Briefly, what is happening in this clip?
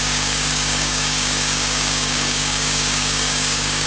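Steady, unchanging hiss with a constant low electrical hum beneath it, as from a recorder's noise floor or a running air conditioner or fan in the room.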